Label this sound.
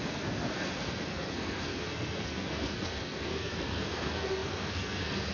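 freight train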